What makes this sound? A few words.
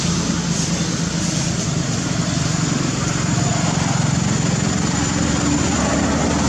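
engine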